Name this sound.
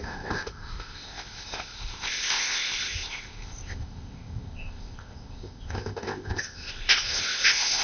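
concrete trowel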